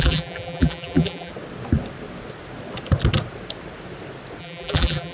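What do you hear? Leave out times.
Computer keyboard keys clicking as keyboard shortcuts are pressed.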